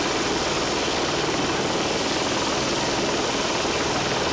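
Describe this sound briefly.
Rescue helicopter hovering close by: loud, steady rotor and turbine engine noise.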